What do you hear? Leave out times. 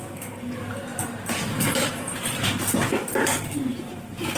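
Kitchen handling sounds: scattered light clicks and knocks of a plastic jar and utensils being picked up and opened.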